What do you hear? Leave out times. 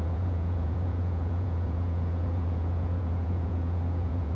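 Steady cabin drone of a Cessna Caravan single-engine turboprop in cruise: a strong, even low hum from the propeller with a few fainter steady overtones over a rushing haze.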